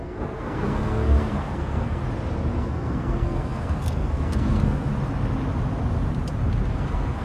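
Steady low rumble of a car and road traffic, fading in from silence at the start, with a few faint ticks.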